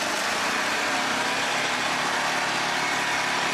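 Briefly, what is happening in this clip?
Yamaha Grizzly 450 quad bike's single-cylinder engine running steadily.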